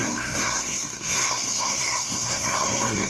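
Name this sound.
power tool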